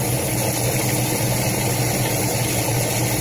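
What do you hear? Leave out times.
Electrolux Top 8 top-loading washing machine running steadily: a constant motor hum with a hiss over it and no pauses.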